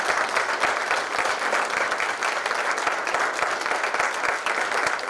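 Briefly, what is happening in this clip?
An audience of seated guests applauding.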